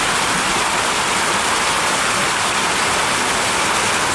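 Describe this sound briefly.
Water spilling steadily over the curved ledges of a tiered garden fountain and splashing into the pool below, a constant rushing splash.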